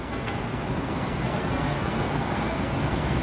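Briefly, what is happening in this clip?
MAN single-deck city bus engines running at a bus interchange, with a steady low engine hum.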